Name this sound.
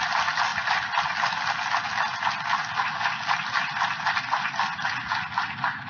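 applause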